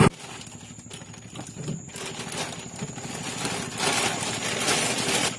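A small boat engine runs for the first half-second and cuts off abruptly. Then come quiet rustling and light handling noises, louder from about three and a half seconds in, over a faint steady high whine.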